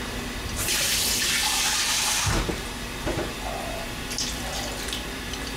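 Kitchen tap running into a small bowl for about two seconds, filling it with water to top up a pot of soup, then shutting off.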